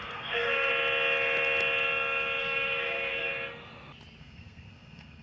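Diesel locomotive horn sound from a sound-equipped HO-scale model train: a brief toot, then one long steady blast of about three seconds that cuts off suddenly.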